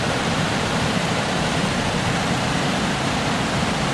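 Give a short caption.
Water rushing steadily as it spills through a row of automatic tilting weir gates and down the face of a reservoir's overflow.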